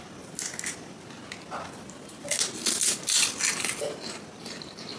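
Crisp, hollow puri shells cracking and crunching close to the microphone. A few light crackles come about half a second in, then a burst of loud crunching around the middle as a whole pani puri is eaten.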